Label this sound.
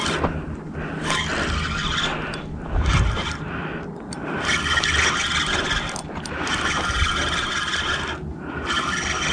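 fishing reel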